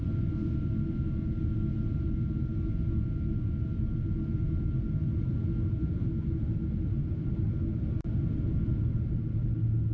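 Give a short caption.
Steady cabin noise inside a Boeing 777-200 airliner on its descent to land: a loud low rumble of engines and airflow.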